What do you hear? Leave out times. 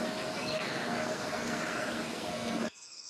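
Outdoor ambience with small birds chirping.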